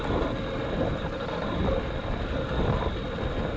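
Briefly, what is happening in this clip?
Wind rush and road rumble picked up by a handlebar-mounted action camera on a moving bicycle, steady throughout.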